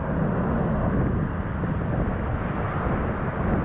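Hurricane eyewall wind blowing hard and steadily, with driving rain and gusts buffeting the microphone.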